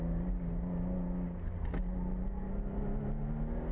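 Car engine under load heard from inside the cabin, holding a steady pitch for about two seconds, then rising steadily as the car accelerates. A single sharp click about two seconds in.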